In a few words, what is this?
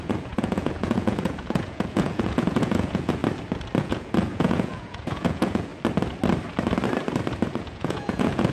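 fireworks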